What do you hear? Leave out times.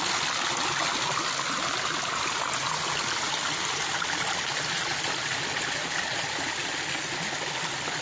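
Small waterfall running over mossy rock and splashing into a shallow pool.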